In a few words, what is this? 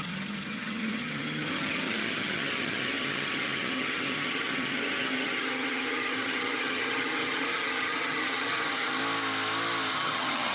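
pulling truck engine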